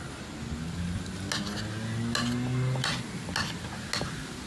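Metal spoon clinking against a ceramic bowl while stirring boiled eggs in soy sauce: five sharp clinks, spaced about half a second to a second apart.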